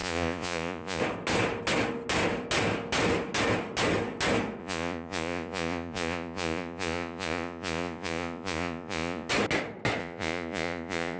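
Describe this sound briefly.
Hammer driving a chisel through a 1.5 mm zinc-coated steel sheet to cut out a marked circle.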